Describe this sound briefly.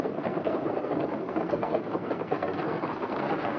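Many horses galloping, with a horse-drawn wagon rattling along: a dense, steady clatter of hooves and wheels.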